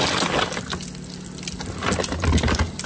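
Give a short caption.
Dried pork skin pellets poured from a plastic bag into hot oil in a frying pan.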